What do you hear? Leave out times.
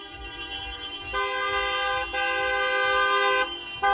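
Car horns honking in long, steady blasts with short breaks and one brief toot between them: the celebratory honking of a wedding convoy setting off.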